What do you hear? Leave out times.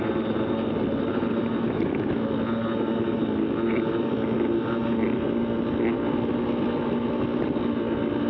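Yamaha PW50 minibikes' 49 cc two-stroke single-cylinder engines running hard at a steady pitch, heard from a handlebar-mounted camera.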